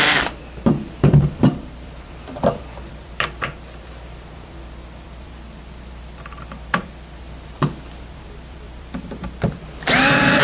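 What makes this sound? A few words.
screw gun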